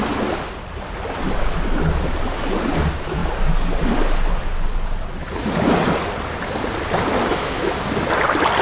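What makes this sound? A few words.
lake waves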